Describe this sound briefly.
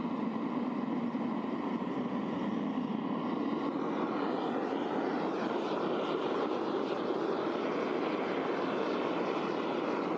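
Small burner firing a backyard melting furnace, running with a steady rushing noise as the aluminum charge melts.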